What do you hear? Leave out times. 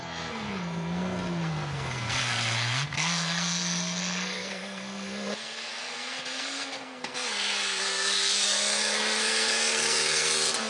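Off-road rally 4x4 engine revving hard at speed, its note climbing and dropping again and again through gear changes.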